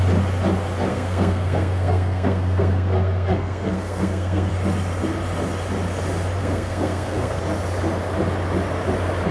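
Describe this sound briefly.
The tail of a passing passenger train.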